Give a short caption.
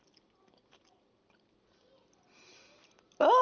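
Soft mouth clicks from chewing a gummy.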